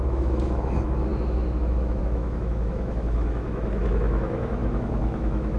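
A motor vehicle's engine running steadily, a low, even drone with no breaks.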